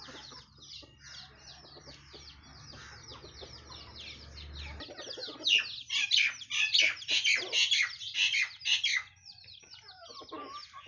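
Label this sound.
rooster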